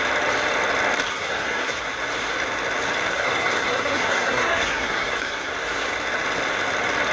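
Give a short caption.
Battery-powered Hot Wheels track boosters whirring steadily, with small dips in level.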